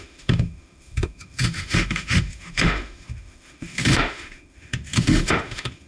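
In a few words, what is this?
knife chopping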